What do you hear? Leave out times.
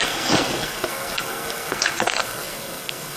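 Irregular light clicks and taps as a calico cat moves about on a hard wooden floor close to the microphone.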